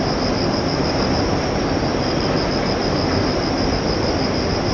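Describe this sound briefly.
Night ambience: insects trill continuously at a high pitch over a steady low rumble like distant traffic or machinery.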